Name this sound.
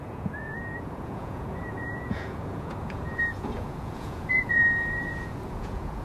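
whistling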